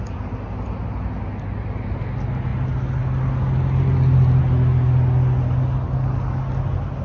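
A motor vehicle running over steady traffic-like noise. A low engine drone swells about two seconds in and fades again about seven seconds in.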